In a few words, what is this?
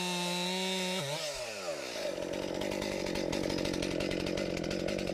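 chainsaw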